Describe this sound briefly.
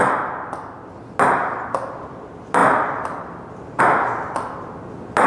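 Table tennis ball struck again and again with a rubber-faced racket in short cut strokes meant to load it with backspin.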